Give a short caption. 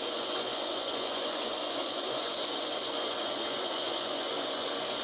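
Chicken and spice masala frying in oil in an aluminium karahi: a faint, steady sizzling and bubbling as a wooden spoon stirs it.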